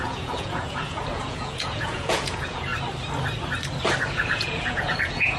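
Chickens clucking, with a run of short calls near the end. A few sharp clicks come through over a steady low hum.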